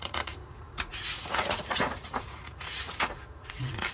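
Magazine pages being flipped and handled: irregular bursts of paper rustling with a few light taps.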